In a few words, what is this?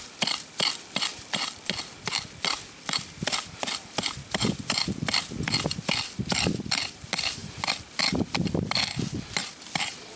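metal detector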